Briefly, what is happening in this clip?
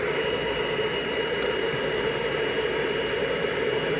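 Hand-held electric hair dryer blowing steadily: an even rush of air with a thin high whine over it, the tones shifting slightly a few times.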